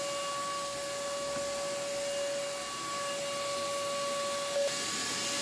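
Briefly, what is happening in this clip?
Canister vacuum cleaner running steadily with a constant motor whine, its floor tool worked over pile carpet.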